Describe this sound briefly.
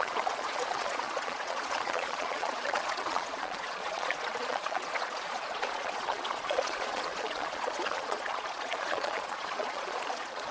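Steady running water from a small stream.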